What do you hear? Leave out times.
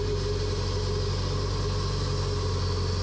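Pushback tug's engine running steadily during an aircraft pushback, its low hum stepping up and down a few times, with a steady high whine above it.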